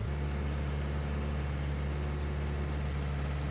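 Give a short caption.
Engine of an old backhoe loader running steadily, heard from the operator's seat as the machine drives through deep snow. Its pitch steps down and back up several times.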